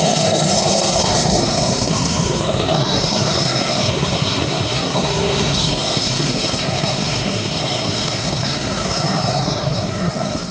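A steady engine drone with a hiss over it, slowly fading away near the end.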